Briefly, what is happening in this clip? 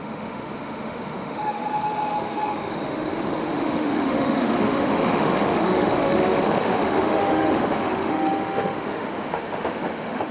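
Diesel locomotive hauling passenger coaches passes at speed. The engine sound builds to its loudest as the locomotive goes by.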